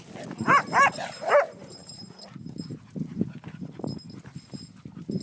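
A dog giving three short, high yelps in quick succession about half a second in.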